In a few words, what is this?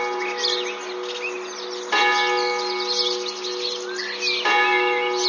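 church bell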